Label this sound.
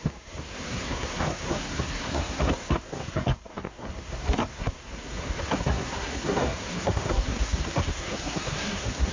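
floodwater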